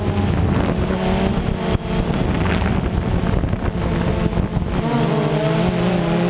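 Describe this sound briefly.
DJI Phantom 2 quadcopter's four brushless motors and propellers whirring steadily, heard from the camera it carries, their pitch shifting several times as the motor speeds change. Wind rushes over the microphone.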